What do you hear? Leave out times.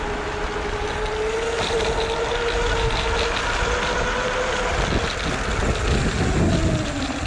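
A vehicle's motor whining.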